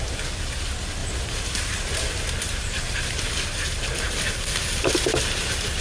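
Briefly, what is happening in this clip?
Beagles giving tongue on a rabbit trail.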